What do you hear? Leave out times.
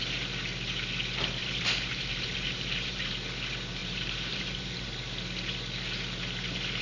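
Saltwater reef aquarium's water circulation: a steady crackling, trickling hiss over a low steady hum.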